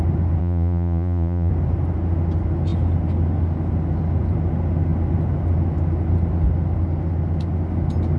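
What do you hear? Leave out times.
Steady low rumble of an airliner cabin in flight: engine and airflow noise holding an even level.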